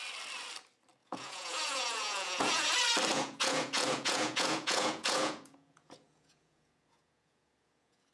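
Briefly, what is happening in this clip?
DeWalt cordless drill driving screws into a wooden block: short runs of motor whirring, one winding up in pitch, and three stretches of rapid, even clicking as the screws drive home.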